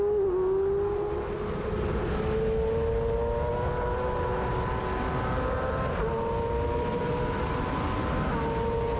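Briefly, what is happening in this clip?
Kawasaki ZX-6R's inline-four engine screaming at high revs under racing, climbing through the gears with several quick upshifts.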